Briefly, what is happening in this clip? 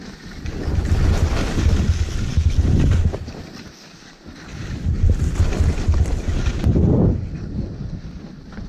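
Skis hissing and scraping over chopped-up snow through a run of turns, with wind rumbling on the camera's microphone.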